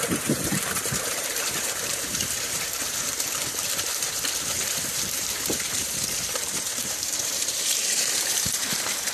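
Water running steadily in an open-air hot-spring pool, an even hiss, with a few low thumps near the start.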